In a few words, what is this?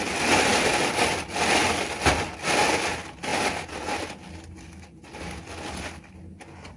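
plastic bag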